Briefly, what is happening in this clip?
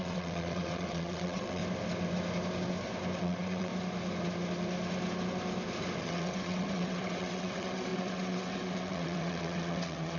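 John Deere self-propelled forage harvester chopping standing corn under load.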